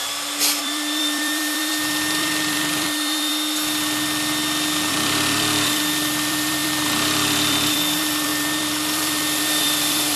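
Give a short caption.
Vacuum cleaner running steadily, drawing air through a LEGO vacuum engine (4x4 piston with an SVS valve) whose speed is being varied with a hand-worked throttle.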